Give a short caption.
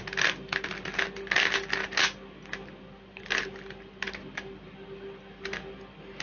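Plastic 3x3 Rubik's cube being turned by hand: quick runs of clicking and clacking as the layers snap round.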